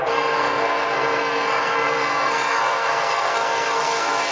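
Diesel locomotive air horn, the lead BNSF SD70ACe's, sounding one long steady chord for a grade crossing. It resumes a moment in after a brief break and is held over the noise of the approaching train.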